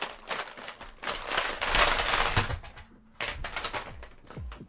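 Plastic cassette tapes and their cases clattering and clicking as they are handled and sorted, with a dense rattle about two seconds in and separate clicks after it. A low thud sounds near the end.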